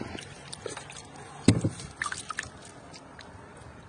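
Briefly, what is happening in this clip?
Hands washing raw duck pieces in water in a stainless steel bowl: soft wet squelching and splashing with scattered clicks and knocks.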